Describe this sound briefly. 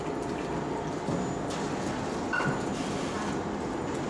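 Flatbed direct-to-garment T-shirt printer running: a steady mechanical hiss with a faint high whine, and faint regular clicks from the print-head carriage shuttling back and forth.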